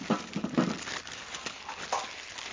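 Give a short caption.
Plastic instant-noodle packets crinkling and rustling as they are torn open and handled, with many small crackles.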